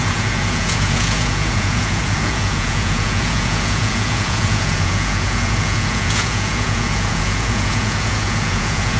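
Pan of chicken and carrot sticks simmering in broth, with a steady low mechanical hum underneath and a few faint clicks.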